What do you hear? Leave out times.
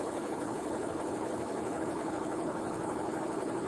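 Consul Cargo 8 kg top-loading washing machine in its spin cycle, the basket loaded with blankets spinning fast. It makes a loud, steady motor-and-drum hum.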